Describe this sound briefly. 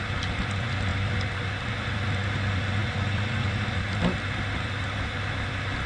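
Steady drone of the ATR 72-600's twin turboprop engines and propellers, with rushing airflow, heard inside the cockpit on approach to landing.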